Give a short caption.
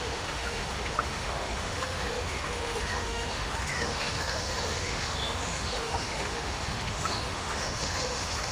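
Steady trickling and splashing of shallow water around toy vehicles in a puddle, with a few short, fast, high trills now and then.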